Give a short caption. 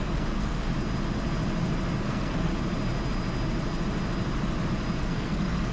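Helicopter in flight: a steady, loud drone of rotor and engine noise with a thin, high, steady whine running through it.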